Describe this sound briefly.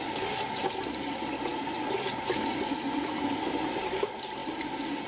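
Bathroom water running steadily, a constant rushing with a steady tone in it, while a face is washed and rinsed under it.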